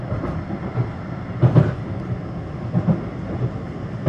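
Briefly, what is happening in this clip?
Blackpool tram running at speed, heard from inside the car.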